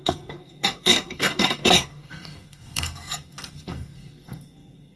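Metal spatula clinking and scraping against a glass baking dish while a portion of moussaka is worked loose and lifted out. A string of sharp clinks, thickest in the first two seconds, then a few more scattered ones.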